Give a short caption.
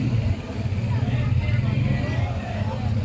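Motorcycle engines running in a crowded street, with many men's voices talking over them.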